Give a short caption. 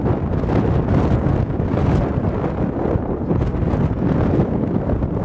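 Cessna Caravan's PT6A turboprop at takeoff power, heard over heavy wind rumble on the microphone.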